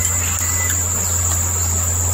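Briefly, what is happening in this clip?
A steady high insect trill over a low steady hum, with a few light clicks of hand tools on the metal valve body.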